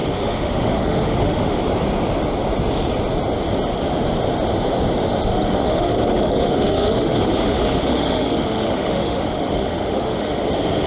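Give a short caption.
Ocean surf breaking and washing over a rock ledge: a steady rush of white water that swells and eases slowly as sets come in.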